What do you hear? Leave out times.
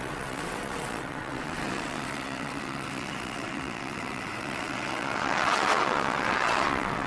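Car driving at road speed, heard from inside the cabin: steady engine and tyre noise.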